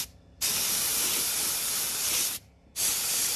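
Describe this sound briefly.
Compressed-air paint spray gun with a gravity-feed cup hissing as it sprays paint onto furniture.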